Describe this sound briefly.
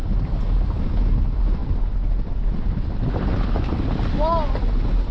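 Wind buffeting the microphone: a loud, steady low rumble and rush.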